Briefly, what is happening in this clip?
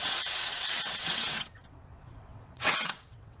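Cordless ratchet running in bursts while driving in the York air compressor's mounting bolts: a short run.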